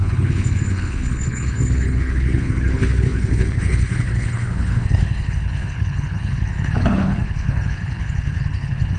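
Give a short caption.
Steam rack locomotive working.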